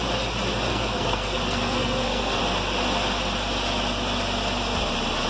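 Steady rushing ventilation noise with a low hum underneath, the constant air-handling sound of a building mechanical room.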